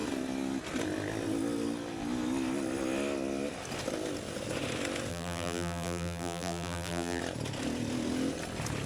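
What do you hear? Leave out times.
Dirt bike engine being ridden hard on a trail, its pitch rising and falling again and again with the throttle.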